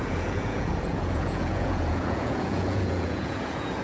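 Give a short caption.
Street traffic: cars passing and engines running with a steady low rumble, tyres hissing on a wet road.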